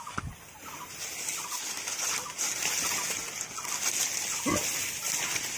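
Dry rustling of cut maize stalks and leaves being handled and carried, with two dull knocks, one near the start and one near the end.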